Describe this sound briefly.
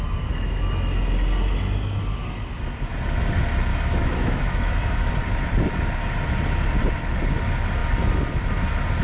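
Heavy diesel engines running.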